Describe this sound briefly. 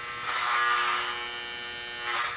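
Corded electric hair clippers fitted with a number 4 guard, buzzing steadily. The sound swells louder and rougher each time the blades pass through the hair to shave the head, several times in a row.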